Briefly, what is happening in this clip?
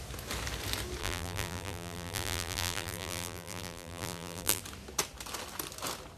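Plastic bags of crisps crinkling and crackling as they are handled and pressed down into a plastic shopping basket, with irregular sharp crackles throughout.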